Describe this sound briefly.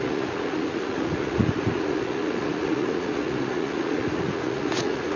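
Chopped green beans frying in hot oil in a steel pan: a steady sizzle.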